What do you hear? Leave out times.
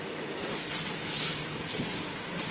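Covered freight wagons of a long goods train rolling past on the track: a steady rumble with wheels clattering over the rail joints.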